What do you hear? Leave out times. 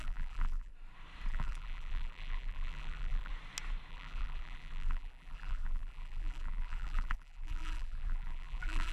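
Downhill mountain bike run heard from a GoPro on the bike or rider: wind buffeting the microphone with a constant low rumble, tyres on a dirt trail, and the bike rattling with many short knocks over roots and bumps.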